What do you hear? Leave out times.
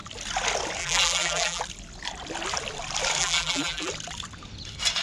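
A perforated stainless-steel sand scoop being shaken in shallow lake water to sift the sand out: water sloshing and splashing through the holes.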